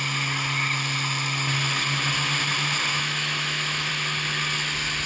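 Motorboat engine running at speed, a steady low drone, with the rushing hiss of the wake and spray. About one and a half seconds in, the sound pulses in quick beats for about a second before settling back to the steady drone.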